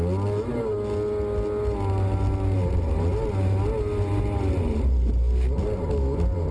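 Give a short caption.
Jet ski engine running at speed, its pitch rising and falling again and again as the throttle is worked through turns.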